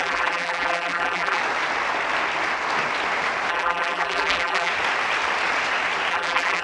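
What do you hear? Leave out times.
Audience applauding.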